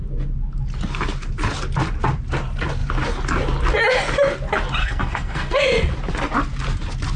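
A large dog lapping sparkling water from a stainless steel bowl: a quick, irregular run of short wet licks.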